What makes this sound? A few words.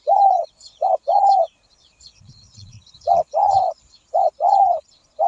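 dove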